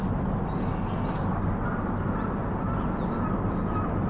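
Birds calling over a steady low background rumble: a short arched high call about a second in, then a long, faint, even whistle through the second half.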